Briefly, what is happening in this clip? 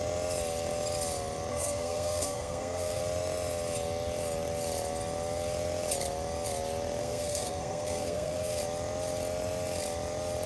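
Engine brush cutter running at high revs while cutting grass, its pitch wavering slightly as the load changes, with occasional ticks.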